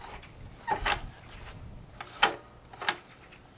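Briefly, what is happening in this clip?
A DeWalt sliding compound miter saw being worked by hand with its motor off: irregular clicks and knocks from its head, pivots and guard.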